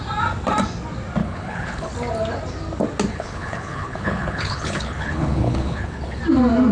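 Raw fish steaks being set by hand into a metal cooking pot: wet handling with a few sharp knocks of fish against the pot.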